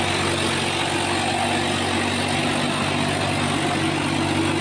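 Swaraj 855 tractor's three-cylinder diesel engine running steadily while working under a full load.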